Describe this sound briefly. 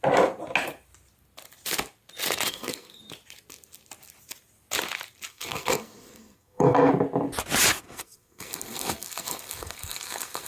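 Bubble wrap being handled and cut open with a folding knife: plastic crinkling and tearing in separate short bursts.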